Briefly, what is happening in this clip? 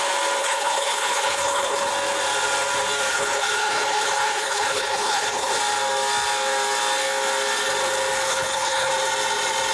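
TwoTrees TTC450 Pro CNC spindle driving a quarter-inch bit through hardwood on an adaptive-clearing pass, cutting noise with several steady tones held over it. The owner puts the tone down to the bit chattering because its flute sticks out too far from the spindle.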